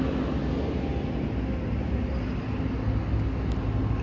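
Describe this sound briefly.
Road traffic: a steady low engine rumble with road noise from motor vehicles.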